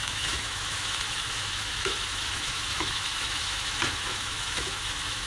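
Sliced bell peppers, carrot and onion sizzling steadily in oil in a frying pan while being stirred with a plastic spatula, which clicks against the pan twice. The water released by the peppers is cooking off, as the frying turns into stewing.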